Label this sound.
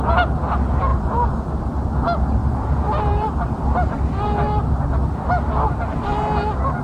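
goose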